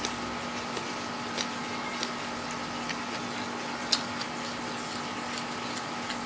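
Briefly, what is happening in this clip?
Mouth sounds of eating: wet chewing and slurping of instant noodles and raw papaya leaves, with scattered sharp clicks, over a steady background hum.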